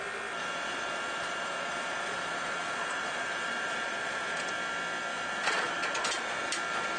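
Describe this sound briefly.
A machine running with a steady whir and several steady high whining tones.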